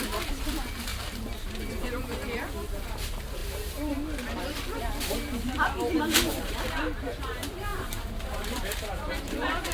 refrath, markplatz, wochenmarkt, gemüsestand
morgens am markt - gemueseverkäufer und kunden, papiertüten und kleingeld
soundmap nrw
social ambiences - topographic field recordings